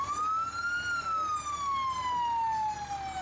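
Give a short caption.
Fire engine siren sounding one wail in a parade.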